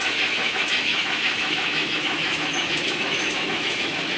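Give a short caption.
TT-scale model steam locomotive running with a train of freight wagons.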